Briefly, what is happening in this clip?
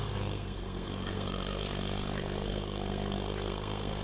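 Honda Beat Street scooter's small single-cylinder engine running at a steady pull as it climbs a steep hill road.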